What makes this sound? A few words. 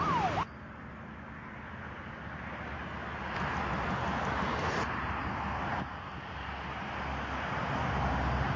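siren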